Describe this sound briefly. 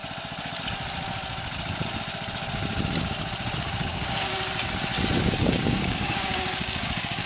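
Engine of an agria 2500 walk-behind two-wheel tractor running while it drives a rotary stone burier, the sound rising and falling.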